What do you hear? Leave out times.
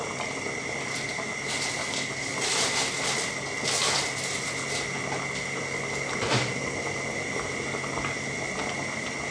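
Pot of sour curry simmering over a gas burner: a steady low bubbling and crackle.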